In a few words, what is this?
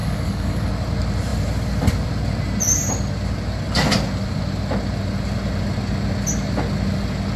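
vehicle engine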